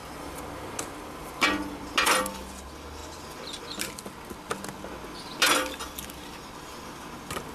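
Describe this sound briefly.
Homemade electric log splitter splitting firewood.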